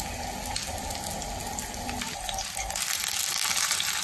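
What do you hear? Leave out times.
Marinated fish pieces sizzling in oil on a flat iron tawa.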